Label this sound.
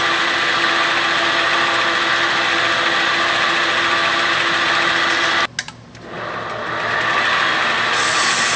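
metal lathe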